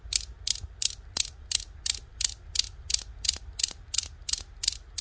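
Metal balls of a seven-ball Newton's cradle clacking steadily as three balls swing out and strike the rest: a sharp click about three times a second.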